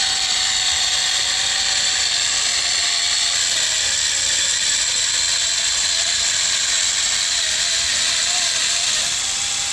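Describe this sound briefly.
The small electric motors and gearing of a homemade 3D-printed model tractor and its motor-driven rotavator whirring steadily with a faint wavering whine as the rotavator tills sand. The rotavator is running properly.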